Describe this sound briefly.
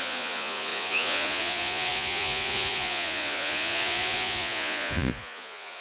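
Electric drill spinning a wire brush against the carbon-crusted crown of a motorcycle piston, scrubbing off the deposits with a hissing scrape.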